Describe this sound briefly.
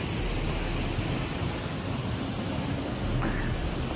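Steady rush of a waterfall: water pouring and streaming off an icy rock overhang.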